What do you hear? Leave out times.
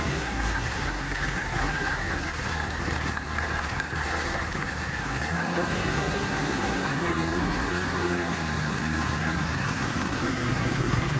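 Chrysler 318 small-block V8 of a homemade articulated 4x4 tractor running, its pitch rising and falling as it is revved up and eased off while the tractor plows snow.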